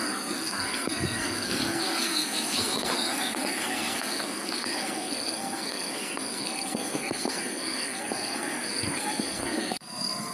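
A small bird chirping, repeating a short high note over and over, faint against outdoor background hiss, with a few soft clicks.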